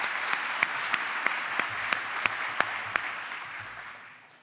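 Audience applause in a hall, with one louder clapper close by at about three claps a second; it fades out near the end.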